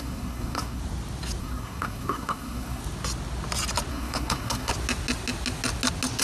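Coffee being stirred in a metal camp pot, the utensil clinking against the pot's side. A few scattered clinks give way, past the middle, to fast even clinking about five times a second that grows louder, then stops just before the end.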